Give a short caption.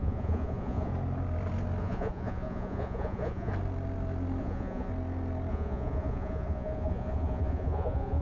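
BMW R1200 GS Adventure boxer-twin engine running steadily under a low rumble while riding slowly in traffic.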